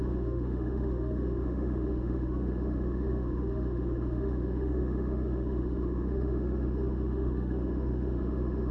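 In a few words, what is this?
car engine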